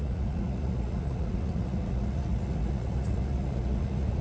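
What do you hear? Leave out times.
Semi truck driving at a steady speed: a constant low engine and road rumble.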